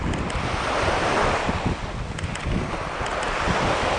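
Small waves washing in over the sand at the shoreline, the surf noise swelling twice, with wind rumbling on the microphone.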